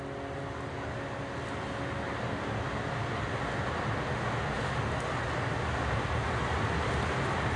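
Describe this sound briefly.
Steady outdoor urban night ambience fading in from silence: a continuous low rumble with a hiss over it.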